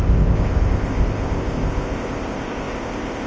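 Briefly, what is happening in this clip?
Steady roar of a B-24 Liberator's four Pratt & Whitney R-1830 radial engines and the slipstream, heard from inside the fuselage in flight, with wind buffeting the microphone.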